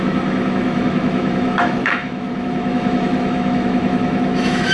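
JET 18-inch woodworking bandsaw running with a steady hum, with two short knocks about one and a half seconds in. Near the end the blade starts cutting into a 1-inch-thick board of red cedar, adding a hiss and a higher whine.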